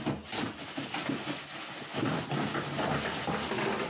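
Plastic bag around a brush-cutter engine rustling and crinkling as it is handled and pulled out of its box.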